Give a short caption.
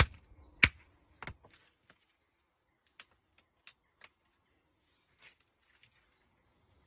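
Stones being worked on a dry stone wall.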